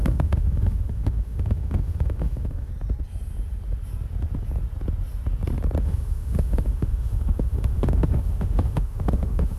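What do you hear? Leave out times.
Wind buffeting the phone's microphone with road rumble from a moving car.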